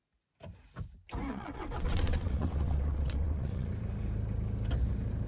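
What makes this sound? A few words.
diesel engine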